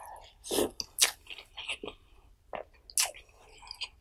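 Close-miked eating sounds of a mouthful of spicy pollack roe soup: the spoon going into the mouth and then wet chewing, with several sharp mouth smacks and clicks, the loudest about a second in.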